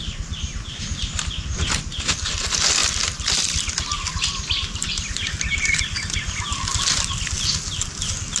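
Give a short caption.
Outdoor ambience.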